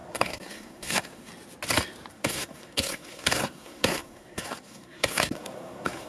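Small pick-mattock digging into clay soil: repeated strikes that chop and scrape into the earth, about two a second.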